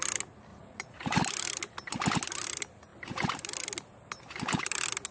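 Poulan two-stroke chainsaw's recoil starter being pulled over again and again, a rasping cord-and-pulley stroke about once a second, with the spark plug out for a spark check so the engine spins freely.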